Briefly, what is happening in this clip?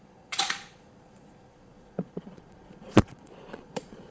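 Handling noises: a few short rustling scrapes and scattered clicks and knocks.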